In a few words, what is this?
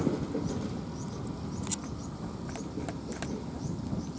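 traffic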